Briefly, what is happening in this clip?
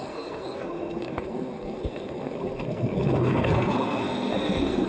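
Underwater ambience of a scuba dive.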